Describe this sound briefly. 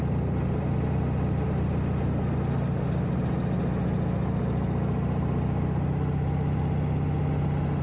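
1992 Harley-Davidson Heritage Softail Classic's 1340 cc Evolution V-twin running steadily as the motorcycle is ridden, a low, even engine note with no change in throttle.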